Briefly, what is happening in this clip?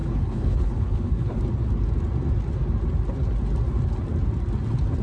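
Steady low road noise inside a car's cabin at freeway speed: tyres on wet pavement with the engine running underneath.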